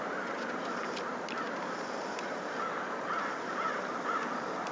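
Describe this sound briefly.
A flock of crows cawing, with scattered short calls over a steady background of outdoor noise.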